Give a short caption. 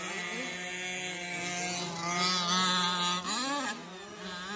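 Several radio-controlled 4WD racing trucks running, their motors revving up and down as they race, with many overlapping pitches rising and falling.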